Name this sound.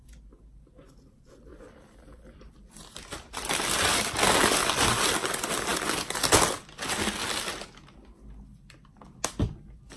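plastic bag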